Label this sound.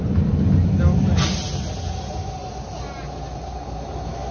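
train whistle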